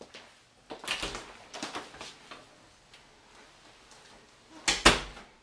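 Panelled closet doors being handled: a stretch of scraping and clattering as they are opened, then two sharp knocks in quick succession past the middle as the pair of doors is pushed shut.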